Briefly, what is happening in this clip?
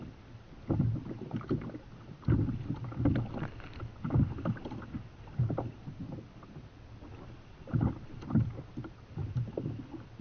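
Choppy sea water slapping and sloshing against the hull of a sit-on-top fishing kayak, in irregular splashes and knocks.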